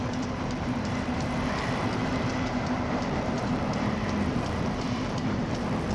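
CSX diesel freight locomotives passing over a steel girder railway bridge: a steady engine drone under a continuous rushing noise.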